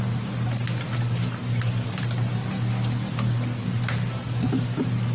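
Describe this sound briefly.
Light, scattered clicks and soft wet pats of a hand rubbing liquid seasoning into a raw whole chicken, over a steady low hum.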